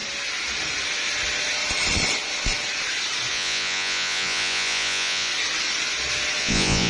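Angle grinder grinding the steel body panel, a steady hissing grind.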